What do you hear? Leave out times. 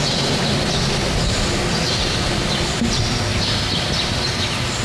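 Background ambience with birds chirping in short repeated calls.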